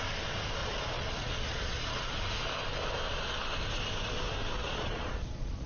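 Several people drawing one long, deep breath in, a steady hiss that stops suddenly about five seconds in as they start holding their breath, over a low steady rumble.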